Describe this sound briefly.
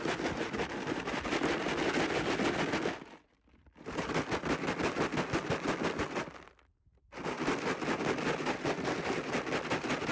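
A plastic jug filled with rocks being shaken hard.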